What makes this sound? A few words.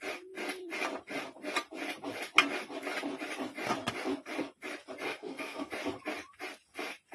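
scraping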